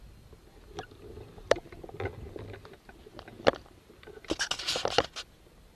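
Handling noise: scattered faint clicks and knocks, then a short burst of scraping and rustling about four seconds in as the camera and rifle are shifted.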